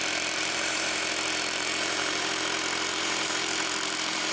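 Corded electric hammer running steadily, hammering a copper ground rod down into the soil through a ground-rod driver bit.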